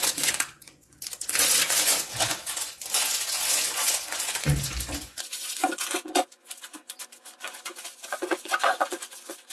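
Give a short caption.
Cooking noises around a stainless-steel saucepan of hot chocolate.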